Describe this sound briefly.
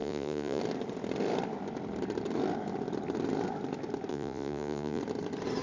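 A radio-controlled model aircraft's engine running.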